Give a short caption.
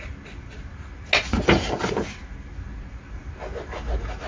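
Sheets of paper and cardstock being slid, smoothed and handled on a cutting mat: faint, scattered rustles and rubs.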